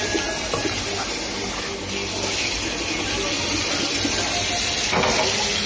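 Kitchen tap water running steadily onto cooked pasta in a stainless-steel colander in a steel sink. A single sharp knock about five seconds in.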